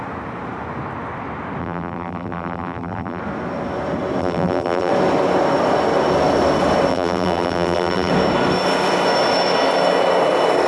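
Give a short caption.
Union Pacific diesel freight locomotive and train approaching, the engine and rolling rumble growing steadily louder.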